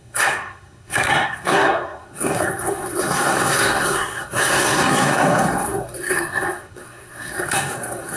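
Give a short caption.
Rubbing and scraping as a tile saw's sliding table is nudged on its loosened rails and a square is pressed against the table and blade.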